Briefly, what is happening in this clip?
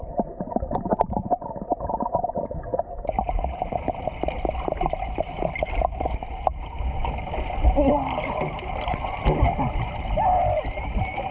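Underwater sound in a swimming pool heard through a submerged camera: dull, muffled gurgling and bubbling with many small clicks and knocks as people move and hold their breath below the surface.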